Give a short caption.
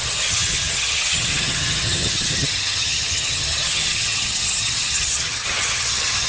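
Handheld angle grinder cutting through steel tubing: a steady high whine over a continuous hiss that runs without a break.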